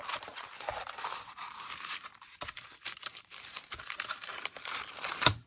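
Paper rustling and crinkling as sheets of brown kraft paper and thin white crinkly paper are handled and slid about on a desk, with a sharper tap about five seconds in.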